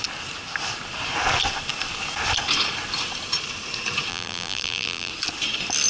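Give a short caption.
Irregular light taps and clicks against a waterproof camera housing, heard muffled through the case, over a steady faint hiss.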